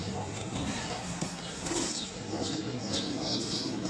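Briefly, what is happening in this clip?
Young chicken chicks peeping.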